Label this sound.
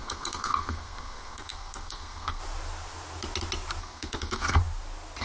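computer mouse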